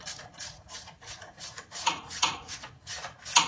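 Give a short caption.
Hand socket ratchet clicking as bolts on the exhaust manifold are tightened down.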